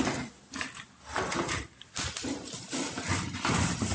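Rustling and crinkling of cardboard flaps and a plastic bag as fan parts are pulled out of their carton, in irregular bursts.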